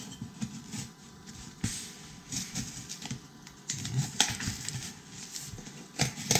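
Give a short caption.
Knife blade slitting the packing tape on a cardboard box.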